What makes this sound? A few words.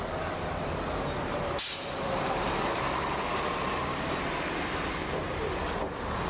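bus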